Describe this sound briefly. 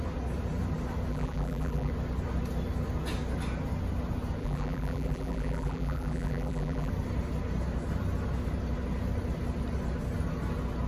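Mercedes-Benz O405NH bus heard from inside the passenger saloon: steady low engine and road rumble.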